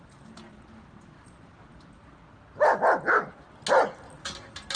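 German shepherd barking: three quick barks about three seconds in, then a single bark about a second later, followed by a few faint clicks.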